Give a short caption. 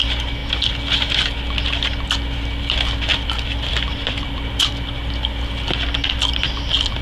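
Aluminium foil crinkling and crackling as fingers pick through a foil-wrapped sandwich, with chewing and mouth sounds, heard as scattered short clicks and crackles over a steady low hum.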